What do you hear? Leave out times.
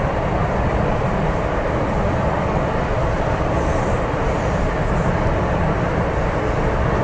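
MTR Tsuen Wan Line M-train running through a tunnel, heard from inside the car.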